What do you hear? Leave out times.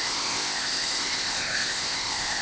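Small FPV quadcopter's brushless motors and propellers whining, the pitch wavering up and down with the throttle.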